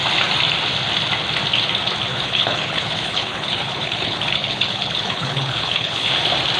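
Spice-coated chicken pieces deep-frying in a wok of hot oil: a steady sizzle with fine crackling. A brief low voice sounds near the end.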